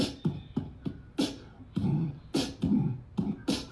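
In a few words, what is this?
cat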